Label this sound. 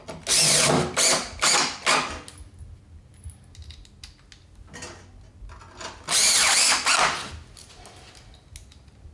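cordless drill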